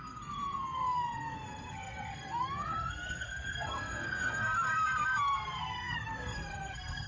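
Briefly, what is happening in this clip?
Several emergency-vehicle sirens wailing at once, their pitches slowly rising and falling and overlapping.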